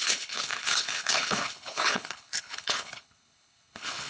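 Cardboard screen-protector package being handled and opened: a run of rough rustling and scraping strokes, with a short break about three seconds in.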